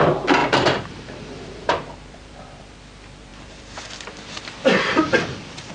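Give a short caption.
Pool balls knocking on the table: a cue tip striking the cue ball and balls clacking together and against the cushions.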